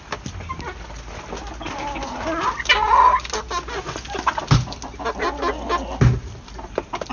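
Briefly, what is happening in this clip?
Domestic hens clucking in low bouts as they peck at food in a tray.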